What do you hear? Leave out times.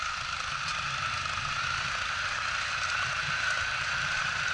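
Small trail motorcycle engines running at low speed on a rough dirt track, the pitch rising and falling gently as the throttle is worked. The engine sound is mixed with steady rushing noise from the ride.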